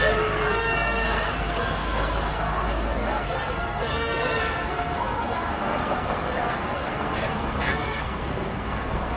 Aníbal Troilo, CABA, Argentina - Troilo Campeón
Argentina le gana a Nigeria
26 June 2018, ~17:00